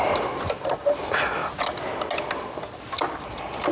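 A handful of short sharp plastic clicks and light rustling as gloved hands move and unclip an engine wiring harness and its connectors. The loudest click comes at the very end.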